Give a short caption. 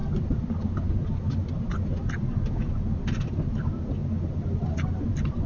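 Close-up eating sounds: a person chewing with wet, irregular smacking clicks of the lips and mouth, over a steady low hum.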